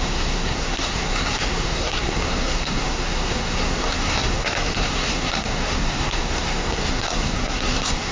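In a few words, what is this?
paper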